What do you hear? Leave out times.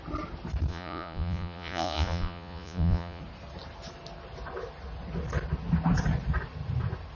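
Hong Kong Light Rail car running along the track, heard from inside the rear cab: a continuous low rumble broken by irregular thumps and rattles, with a faint steady hum and a few small clicks.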